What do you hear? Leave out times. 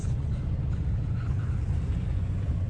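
Sportfishing boat's engine running with a steady low drone, with wind and water noise over it.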